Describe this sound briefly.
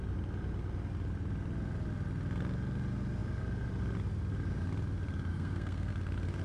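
Can-Am ATV engine running steadily under way at trail speed.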